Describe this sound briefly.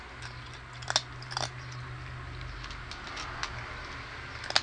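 A cat crunching dry kibble, eating from a metal bowl: irregular sharp crunches, a few much louder than the rest.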